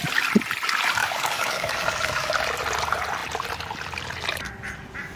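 Hot water poured into a large aluminium karahi, splashing and trickling as the pan fills. The pour tapers off about four seconds in.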